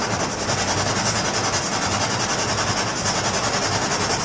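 Steady rasping static from a ghost-hunting spirit box sweeping through radio frequencies, chopping quickly and evenly, with no clear voice coming through.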